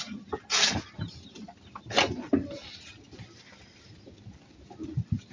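Sheep in a livestock pen at feeding time, with two short loud animal calls, one about a second in and a falling one a second or so later.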